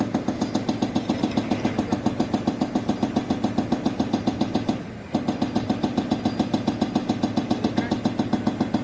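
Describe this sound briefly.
Hydraulic rock breaker on a Volvo excavator hammering rock in rapid, even blows.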